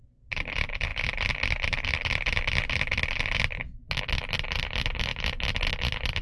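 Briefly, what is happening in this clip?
Elec Fox Inky75 mechanical keyboard typed on fast, its keys clacking in long runs broken by brief pauses.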